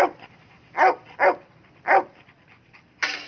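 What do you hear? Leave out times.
A Bully Gultair dog barking.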